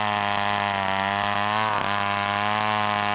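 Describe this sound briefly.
Vintage Solo Rex two-stroke chainsaw revving up and down.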